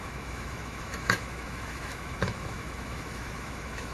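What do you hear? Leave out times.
Chip-carving knife cutting into a small block of wood: a few short, sharp clicks as the blade slices through the grain and chips break free.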